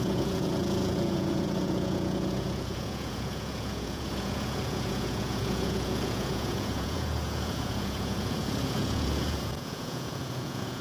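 Truck engine running while driving, heard from inside the cab along with road noise. The deep engine sound drops away about nine and a half seconds in, and a short hiss comes near the end.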